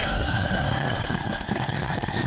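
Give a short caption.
Rally Plymouth Neon's four-cylinder engine run hard, heard from inside the car.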